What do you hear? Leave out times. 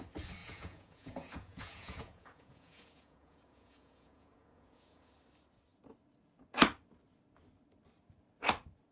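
Hand woodworking: scattered knocks and rubbing on wood, two sharp clicks.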